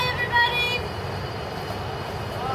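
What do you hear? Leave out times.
Steady rumble of street traffic.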